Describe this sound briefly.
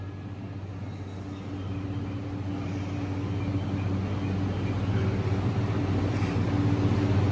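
E235 series 1000 electric train pulling out of the station, its running noise and motor tones growing steadily louder as it gathers speed.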